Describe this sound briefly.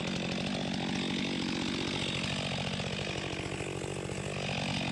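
STIHL chainsaw cutting into a pine trunk, running at full throttle with brief dips in engine speed.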